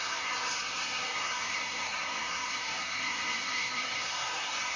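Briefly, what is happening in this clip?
A workshop power machine running steadily, a motor whine with several fixed tones that holds level throughout.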